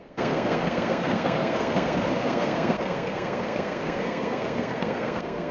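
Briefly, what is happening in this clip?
Rushing water of a mountain spring and stream tumbling over rocks.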